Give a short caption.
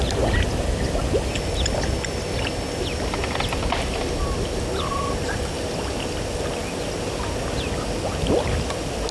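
Outdoor bush ambience at an open microphone: a steady low rumbling noise, with scattered short bird chirps and small clicks over it.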